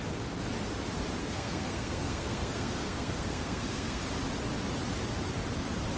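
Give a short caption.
Waterfall pouring through an enclosed rock gorge: a loud, steady roar of rushing water.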